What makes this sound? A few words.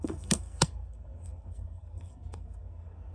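earbud case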